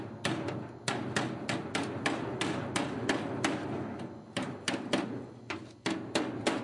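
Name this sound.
hammer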